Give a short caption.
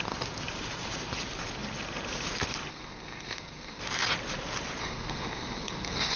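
Tacking thread being picked and pulled out of a small stitched fabric piece with a needle: faint fabric rustles and scratches with several sharp little ticks.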